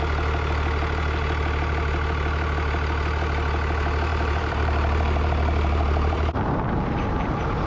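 The diesel engine of a home-built, short-wheelbase Western Star truck runs steadily with a deep, even hum as the truck drives along, heard from outside the cab window. About six and a half seconds in, the sound changes abruptly to a rougher, noisier rush without the steady hum.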